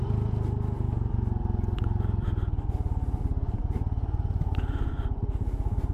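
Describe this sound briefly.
Small motorcycle engine running on the move, its pitch rising and falling with the throttle, over a steady low rumble.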